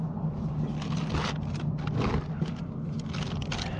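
A steady low engine drone, with scattered light clicks and rustles over it.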